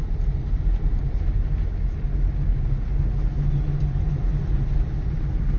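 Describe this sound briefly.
Car engine and road noise rumbling steadily, heard from inside the cabin while driving.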